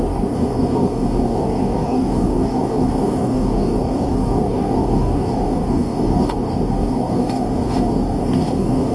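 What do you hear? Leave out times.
Diesel locomotive engine idling with a steady low hum.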